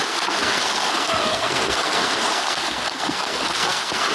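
Heavy splashing of several swimmers thrashing through pool water in a race, with faint voices underneath.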